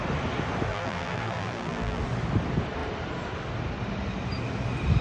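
Wind buffeting the microphone over a steady rushing noise, with a stronger gust about five seconds in.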